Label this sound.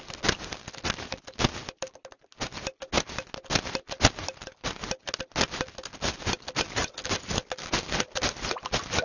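hand dredge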